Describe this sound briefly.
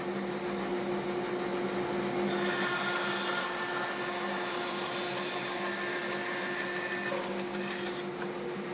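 Benchtop bandsaw running with a steady motor hum while its blade cuts slots into a wooden mallet handle.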